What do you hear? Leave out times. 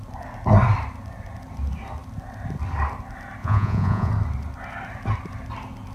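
Two dogs play-wrestling gently: short, irregular bouts of low grunting vocal noise.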